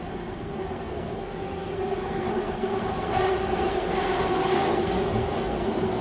Civic Center / Little Tokyo, Los Angeles, Kalifornien, USA - LA - underground train ride
LA - underground train ride, red line, arriving at union station, few passengers, announcements;